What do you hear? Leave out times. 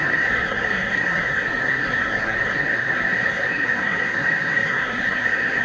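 Steady cockpit noise of an F-16D fighter jet in flight: the rush of air and engine, with a strong, even high hiss over it.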